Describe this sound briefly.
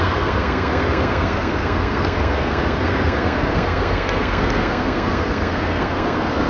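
Steady outdoor shipyard ambience: a low, fluctuating rumble under a noisy hiss, like distant machinery and traffic, with a few faint ticks.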